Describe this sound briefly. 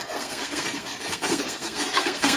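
Crumpled stuffing paper rustling and crinkling as it is pulled out of a mini backpack, in a quick run of irregular scrunches.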